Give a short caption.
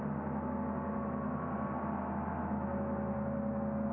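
Gong sounding continuously in a dense, steady wash with no distinct strikes.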